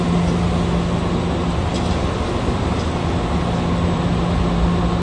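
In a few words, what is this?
car engine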